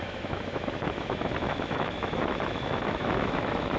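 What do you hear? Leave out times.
Motorcycle riding along a gravel road, heard from a helmet-mounted camera: wind rushes over the microphone over the running engine and the tyres crunching on the gravel, with a steady crackle of small stones.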